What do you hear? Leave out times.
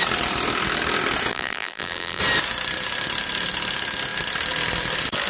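Cordless impact wrench hammering as it runs bolts tight.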